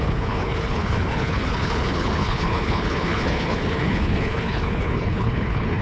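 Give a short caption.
Steady road and traffic noise from travelling along a city street, with a steady low hum.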